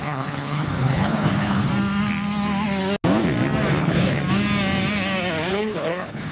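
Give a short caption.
Motocross dirt bikes racing, several engines revving up and down as the riders work the throttle and shift through corners.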